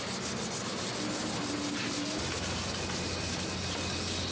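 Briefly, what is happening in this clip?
Hand sanding of a gelcoat piece with sandpaper: an even, scratchy rubbing.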